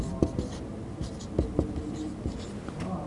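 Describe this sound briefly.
Marker pen writing on a whiteboard: faint strokes with scattered short taps as letters are drawn.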